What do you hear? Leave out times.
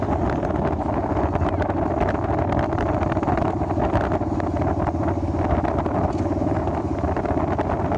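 Motorcycle engine running at a steady speed while riding, heard from on the bike.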